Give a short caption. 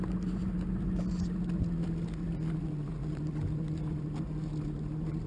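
Boat's outboard motor running under way.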